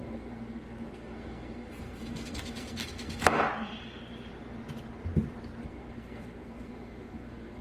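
Large kitchen knife chopping through a thick broccoli stalk onto a plastic cutting board: one loud crunchy cut about three seconds in, then a dull knock a couple of seconds later, with a few light taps.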